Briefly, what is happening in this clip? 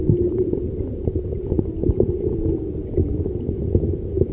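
Muffled underwater noise picked up by a phone's microphone submerged in a pond: a dull steady rumble with scattered clicks and knocks, likely from water movement and handling of the phone.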